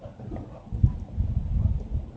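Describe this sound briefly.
Two dogs play-wrestling, with about four short bouts of dog vocalizing and scuffling sounds between them. It is rough play that the dogs are enjoying, not a fight.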